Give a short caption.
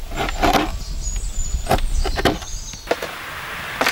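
Hard walnut-and-milk sugar brittle snapping and crackling in short clusters of sharp cracks as the baked slab is broken apart by hand, over a low rumble.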